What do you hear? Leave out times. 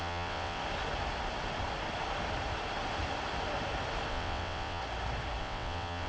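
Steady rumble and hiss of a vehicle driving through a rainstorm, with a heavy low rumble as the wind buffets the microphone.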